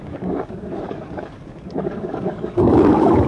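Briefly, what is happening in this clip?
Muffled underwater swimming-pool sound, a dull, filtered rush of water with the high end cut away.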